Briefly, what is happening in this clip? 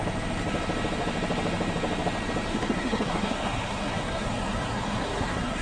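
Helicopter rotor and engine noise, a steady drone heard from on board the aircraft.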